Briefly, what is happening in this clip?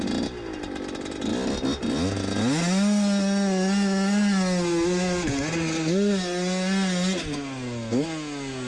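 Husqvarna WR 125 two-stroke enduro motorcycle ridden along a rough trail, the engine note rising and falling with the throttle, with occasional sharp knocks.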